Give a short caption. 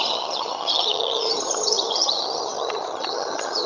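Small birds chirping and singing in short high phrases over a steady outdoor background hiss.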